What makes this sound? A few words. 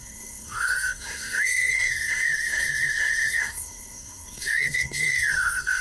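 whistling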